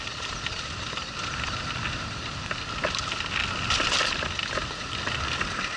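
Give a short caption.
On-board sound of a small moped riding downhill: a steady rushing noise.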